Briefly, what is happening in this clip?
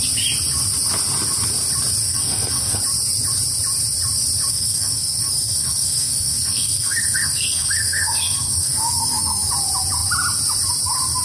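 A steady high-pitched chorus of forest insects drones throughout.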